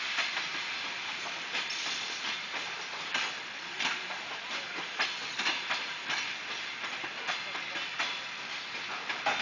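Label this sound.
passenger train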